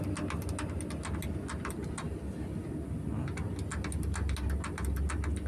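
Quick, irregular metallic clicks of a spanner working the fuel-line nuts on a diesel injection pump while they are tightened. A low engine hum underneath grows a little louder about three and a half seconds in.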